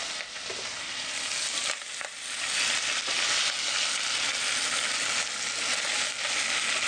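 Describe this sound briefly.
Cubed pork belly and shallots frying in hot oil in a pot.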